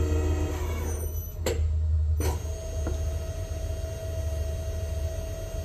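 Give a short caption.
Nargesa CC90 tube bender running as it draws a tube around its bending die.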